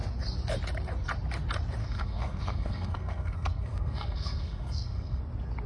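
Giant panda chewing up close: irregular crunching clicks over a steady low rumble, the loudest crunch right at the start.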